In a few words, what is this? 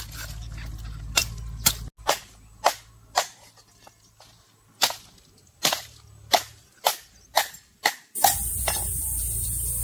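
knocking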